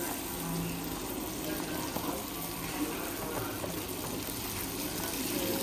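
Steady bubbling and sizzling of food cooking on the hob: pork pieces simmering in a steaming pot, with salted mackerel frying in oil in the pan beside it.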